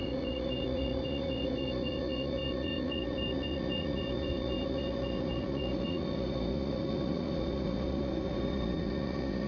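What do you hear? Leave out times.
Turbine engine of an MD520N NOTAR helicopter running with the rotor turning, heard from inside the cockpit.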